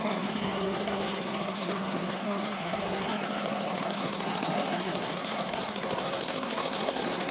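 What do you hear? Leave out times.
Diesel tractor engine running steadily as it pulls a trolley loaded with soil toward and past.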